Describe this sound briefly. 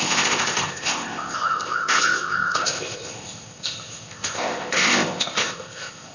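Eating by hand from steel plates: fingers squishing rice and curry and scraping the plates, with chewing and slurping mouth noises in short bursts.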